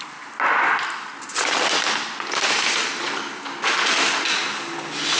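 Paper grocery bag rustling and crinkling as groceries are pulled out of it, in several bursts, the first and sharpest about half a second in.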